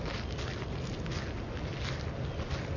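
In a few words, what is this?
footsteps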